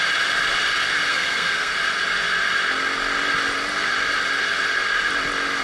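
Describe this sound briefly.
Dirt bike engine running and revving, its pitch climbing and dropping again and again as the throttle opens and closes.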